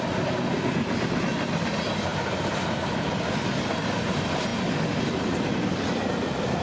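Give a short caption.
Union Pacific freight train of covered hopper cars rolling past, a loud, steady rumble of wheels and cars.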